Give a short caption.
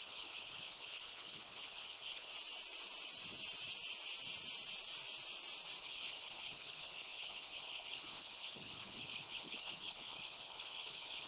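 Cicadas in a steady, high-pitched chorus that runs on without a break.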